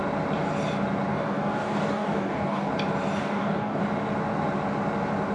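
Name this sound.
lathe; milling machine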